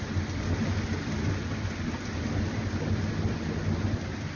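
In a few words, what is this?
thunderstorm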